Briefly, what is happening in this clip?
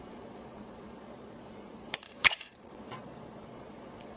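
Small pebbles dropped one at a time, each landing with a sharp click, about ten irregularly spaced over the stretch.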